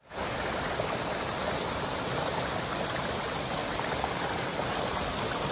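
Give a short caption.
Shallow stream running over gravel and stones: a steady rush of water.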